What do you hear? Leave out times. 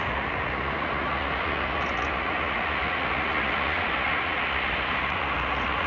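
Airbus A380 jet engines running steadily as the four-engined airliner taxis, an even, dense jet rumble and hiss.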